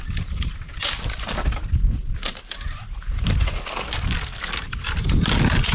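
Dry branches being pulled about and broken up for firewood on gravel: a string of sharp crackles and snaps of brittle wood, with the crunch of footsteps on stones, growing louder near the end.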